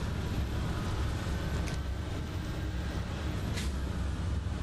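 Tour bus engine and road noise heard from inside the cabin while driving: a steady low rumble.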